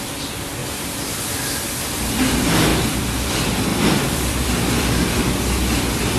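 Automatic rollover car wash's rotary brushes working over a car: a steady rushing noise, joined about two seconds in by a low machine hum and repeated swishes, roughly one a second, as the bristles sweep across the body.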